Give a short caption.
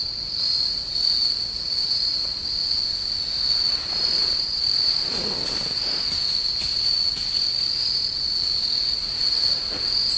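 Steady high-pitched insect chorus, a continuous trill like crickets.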